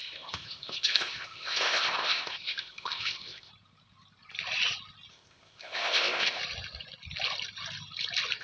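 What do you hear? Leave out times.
Pond water sloshing and splashing in irregular bursts as a man wades chest-deep and moves his arms through it, with small drips and clicks in between.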